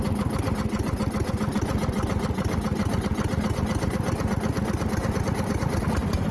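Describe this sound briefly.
Snowblower's small gas engine catching on a pull of the recoil starter cord, cold-started with the choke fully on and the fuel primed.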